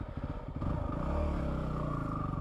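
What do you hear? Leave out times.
Yamaha WR250R's single-cylinder engine running at low revs as the dirt bike picks its way through thick brush, the revs rising and falling with short bursts of throttle.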